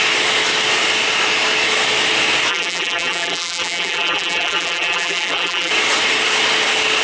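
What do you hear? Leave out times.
Steady whooshing background noise with a faint steady hum, broken by a few brief soft clicks.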